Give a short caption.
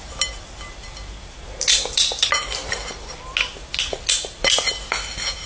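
Irregular clinks and taps of a glass bowl being handled, with a metal spoon knocking against the glass as peeled boiled eggs are coated in spice powder.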